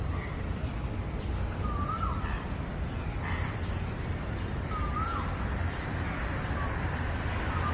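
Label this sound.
bird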